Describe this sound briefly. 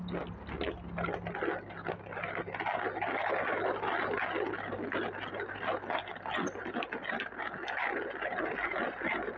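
Manual hand-cranked stainless-steel burr coffee grinder grinding coffee beans.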